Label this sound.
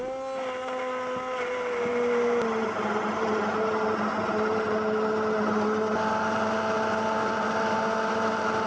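blender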